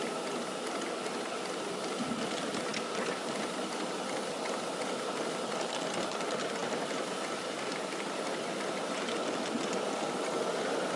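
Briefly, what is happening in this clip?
A 5-inch gauge live-steam model locomotive.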